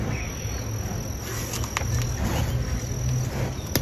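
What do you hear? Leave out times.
Field insects chirring steadily with a thin, high, even tone, over a low steady hum.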